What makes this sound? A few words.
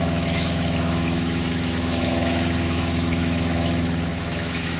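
river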